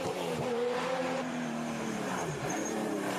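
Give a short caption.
Historic rally cars driven hard on a closed stage, one after another, engines revving up through the gears with the pitch climbing, dropping at each lift or shift, and climbing again many times over.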